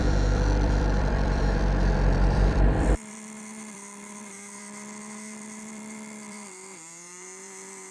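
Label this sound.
motor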